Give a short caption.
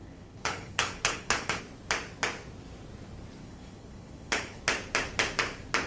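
Chalk writing on a chalkboard.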